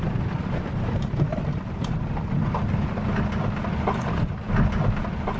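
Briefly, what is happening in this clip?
Truck engine running steadily as the vehicle drives a rough sandy trail, with scattered knocks and rain falling on the vehicle.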